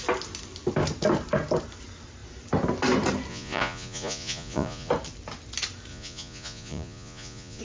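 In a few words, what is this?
frying pan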